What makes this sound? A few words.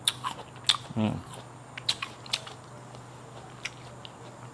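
fruit crunching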